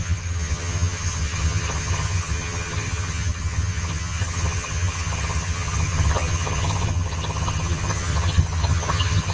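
Wind buffeting the microphone in uneven gusts, with a fast, fine ticking of a fishing reel being cranked from about two seconds in until near the end, likely retrieving a topwater bait. A steady high insect-like drone sits underneath.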